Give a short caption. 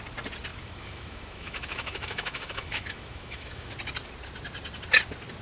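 A hand tool scratching and scraping on clay in short bursts, some as fast runs of ticks.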